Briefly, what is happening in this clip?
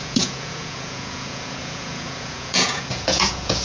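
Metal spoon scraping and knocking against a stainless steel mixing bowl while folding flour into thick cake batter, in irregular strokes with a couple of short pauses.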